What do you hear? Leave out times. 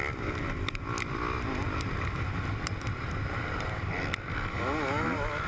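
Motocross bike engine under hard throttle from a race start, revving up and down through the gears as the bike runs down the dirt track, with the engines of other bikes in the pack mixed in.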